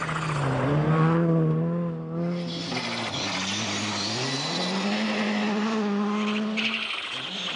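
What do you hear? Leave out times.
A Skoda Fabia R5 rally car's turbocharged 1.6-litre four-cylinder engine is revved hard and shifted through the gears on several passes.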